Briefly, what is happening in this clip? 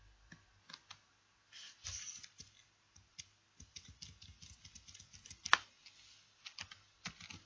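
Typing on a computer keyboard: faint, irregular key clicks as text is edited.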